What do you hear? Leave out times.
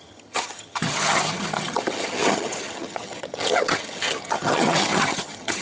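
Motocross riding gear being put on: fabric and padding rustling, with fasteners zipping and ripping in short bursts and a few sharp clicks.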